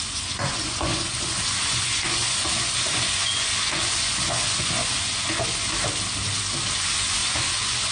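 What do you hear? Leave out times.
Chopped tomatoes and onions frying in olive oil in a wok.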